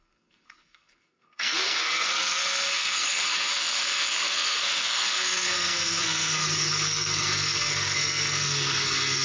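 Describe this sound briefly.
Angle grinder cutting a metal strip clamped in a vise.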